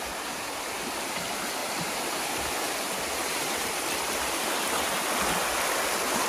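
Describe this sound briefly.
Shallow rocky river rushing steadily, slowly growing louder.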